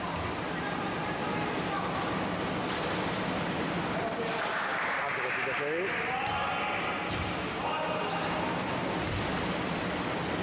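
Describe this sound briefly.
A basketball bouncing a few times on a wooden court, echoing in a large hall, amid scattered voices of players and onlookers.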